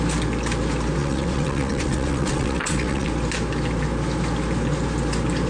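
Steady trickle and bubbling of a small tabletop water fountain, with a few light clicks as tarot cards are drawn from the deck and laid down, the sharpest two in the middle.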